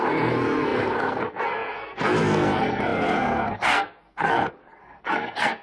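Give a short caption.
Gorilla roaring and growling.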